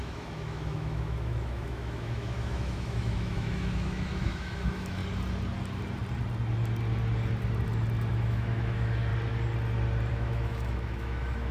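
Steady low mechanical hum of a running motor or engine, holding a few steady tones, a little louder in the second half.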